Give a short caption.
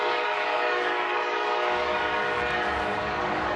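Stadium horn sounding one long, steady multi-note blast like a train horn, over crowd noise, to mark a touchdown.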